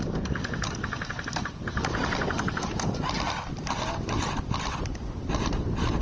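Wind buffeting the microphone, with two short bursts of very rapid, evenly spaced clicking about a half and two seconds in and scattered sharp clicks after that.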